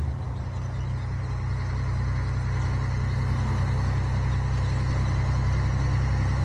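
Scania 113 truck's diesel engine running under way at cruising speed, heard from inside the cab as a steady low drone that grows a little louder over the first couple of seconds and then holds steady.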